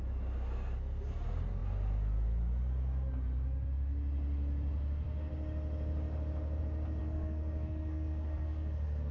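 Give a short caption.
Dump truck's diesel engine idling with a steady low rumble.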